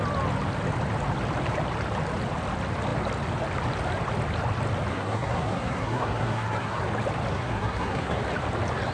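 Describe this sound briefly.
Shallow river rapids: water running steadily over rocks.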